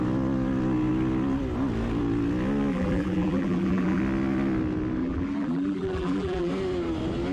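Dirt bike engine running hard under throttle, with short dips in pitch about one and a half and two and a half seconds in and a deeper dip and rise near the end, as the throttle is eased and opened again.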